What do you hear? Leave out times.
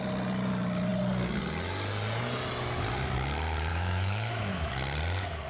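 Off-road 4x4 race vehicle's engine running hard and steadily.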